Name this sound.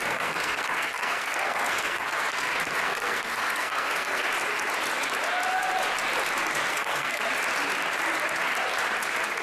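audience applause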